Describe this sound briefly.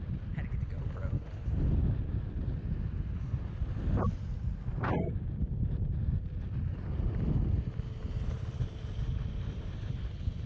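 Wind buffeting the microphone, a steady low rumble.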